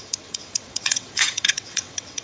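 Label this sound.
pocket watch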